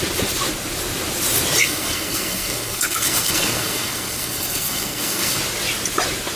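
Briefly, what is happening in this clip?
Handheld shower sprayer rinsing hair over a salon shampoo basin, water spraying onto the head and splashing into the sink.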